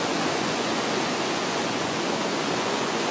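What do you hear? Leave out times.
A steep waterfall pouring and cascading over rock.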